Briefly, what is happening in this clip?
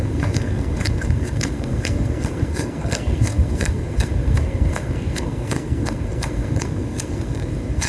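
Foam squishy toy squeezed and kneaded by hands close to the microphone.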